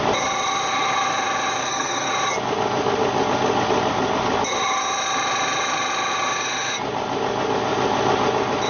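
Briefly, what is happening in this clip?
Electric disc sander running while a small brass part and the stainless steel bolt end in it are sanded flat.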